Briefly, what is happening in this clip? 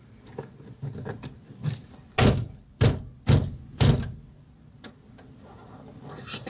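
Plastic car-door trim being handled and pressed into place: a series of scattered sharp clicks and knocks.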